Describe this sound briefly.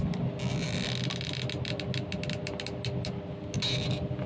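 Close handling sounds of crafting: dry rustling of jute twine under the fingers, and a quick run of light clicks and taps as a hot glue gun is brought in and handled. A faint steady hum runs underneath.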